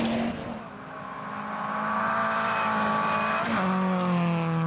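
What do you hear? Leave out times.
Rally cars racing on a gravel stage.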